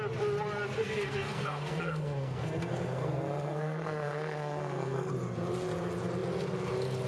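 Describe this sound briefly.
Several race cars' engines revving hard and easing off as they race around a gravel track, the pitch climbing and falling over and over through gear changes and corners.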